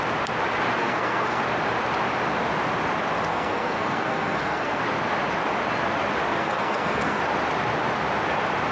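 Steady harbourside background noise: an even hiss over a low, steady hum, with a single sharp click about half a second in.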